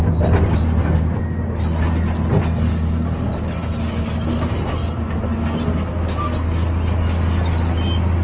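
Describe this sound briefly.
Diesel engines of excavators and dump trucks running steadily, with scattered clanks and thuds as rock is dropped into a steel truck bed.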